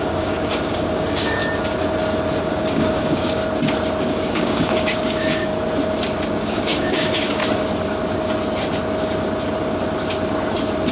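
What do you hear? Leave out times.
Cabin noise inside a Neoplan N4016 city bus on the move: steady engine and road noise with a steady whine, broken by scattered interior rattles and clicks and a few short beeps.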